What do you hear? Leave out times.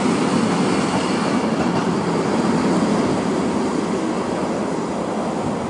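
Freight train of covered goods wagons and tank wagons rolling past, the wheels rumbling and clattering on the rails.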